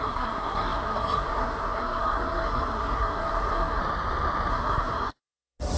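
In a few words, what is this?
road noise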